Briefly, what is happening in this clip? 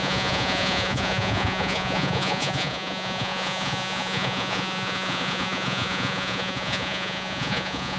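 John Deere 2038R compact tractor's three-cylinder diesel engine running steadily under load as the loader bucket, fitted with a tooth bar, digs and pushes through a dirt pile, with scattered knocks and rattles.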